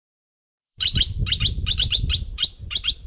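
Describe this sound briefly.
Stripe-throated bulbul calling.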